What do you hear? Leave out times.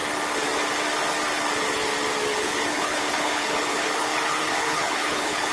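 Walk-behind lawn mower's Briggs & Stratton Classic single-cylinder engine running steadily under load while cutting grass, its crankcase filled with peanut oil in place of motor oil. The engine holds one even pitch and level throughout with no stumbling, so it is running fine on the plant oil so far.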